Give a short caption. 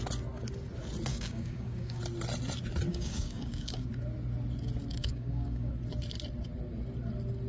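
Syrian hamster nibbling at a seed-coated treat in a walnut shell.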